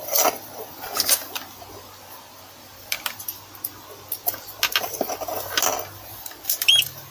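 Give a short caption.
Scattered light clicks and rustles of hands handling a circuit board, a USB charging cable and multimeter test leads on a workbench, unevenly spaced.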